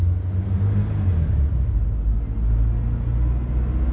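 A loud, steady low rumble with a noisy hiss above it.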